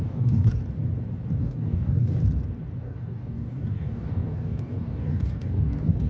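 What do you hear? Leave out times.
Steady low rumble of a car driving at highway speed, heard from inside the cabin: engine and tyre noise on a wet, snowy road, with faint scattered ticks.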